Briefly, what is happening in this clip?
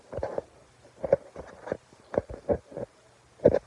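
Handling noise from a phone being moved and carried: irregular bumps, knocks and rubbing on its microphone.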